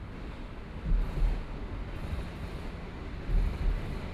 Taoying Bridge, Taoyuan County - In Luqiao below
In Luqiao below, Traffic Noise, Train traveling through, Sony PCM D50 + Soundman OKM II
Taoyuan City, Taoyuan County, Taiwan, 11 September 2013